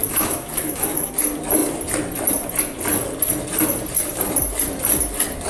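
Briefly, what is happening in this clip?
Cow being milked by hand into a steel pail.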